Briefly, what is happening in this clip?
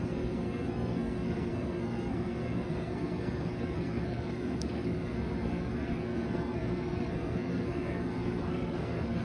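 Amtrak passenger train moving slowly past at low speed: a steady mechanical drone with a constant low hum.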